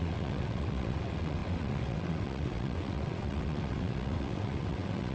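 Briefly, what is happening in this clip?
Steady low hum and hiss of the iFS femtosecond laser system running during LASIK flap creation.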